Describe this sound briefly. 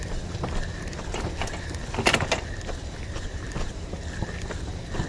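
Wind buffeting the microphone and small waves slapping against an inflatable boat's hull.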